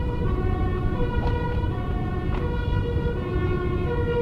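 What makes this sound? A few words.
siren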